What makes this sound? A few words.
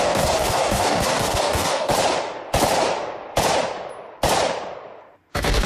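gunfire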